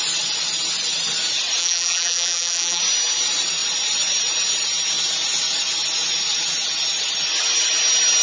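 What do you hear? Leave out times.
Angle grinder cutting through a thin steel knife blank, about 1 mm thick.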